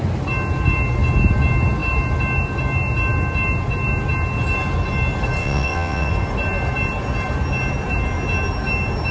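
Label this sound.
crossing bell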